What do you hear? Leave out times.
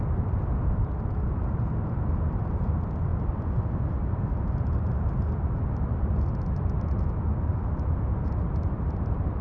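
Steady wind buffeting the microphone high on a skyscraper's outside wall.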